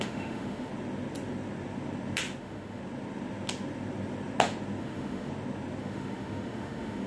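Hand slapping a bare belly five times, sharp smacks about a second apart, the loudest about four and a half seconds in. An air conditioner runs steadily underneath.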